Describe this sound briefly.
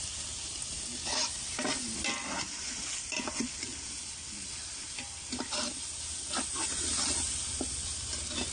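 Onions, tomatoes and ginger-garlic paste frying in oil in a large aluminium pot, sizzling steadily, while a slotted metal ladle scrapes and clinks against the pot as the masala is stirred.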